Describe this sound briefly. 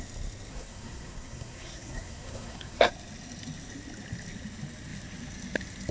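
Muffled underwater sound picked up by a camera in a waterproof housing: a low steady hum with scattered clicks and knocks, and a few louder knocks.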